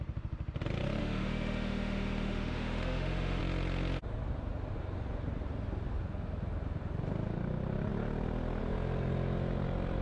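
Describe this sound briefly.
Yamaha XMAX 300 scooter's single-cylinder engine running under way over a steady rumble of road noise.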